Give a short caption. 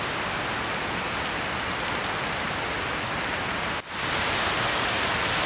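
Steady rain falling on rainforest foliage, with a high steady whine in some stretches. The sound cuts out briefly several times where the shots change.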